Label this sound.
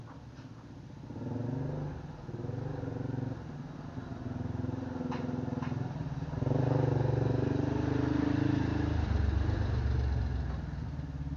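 vehicle engine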